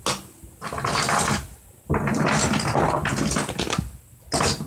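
Rustling and knocking of toys being handled and rummaged through, with a sharp click just after the start, a longer spell of dense rustling and clatter in the middle, and another sharp knock near the end.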